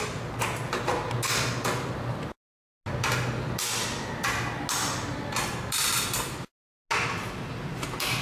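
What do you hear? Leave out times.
Aviation snips cutting a curved hole in a corrugated galvanized steel roofing sheet.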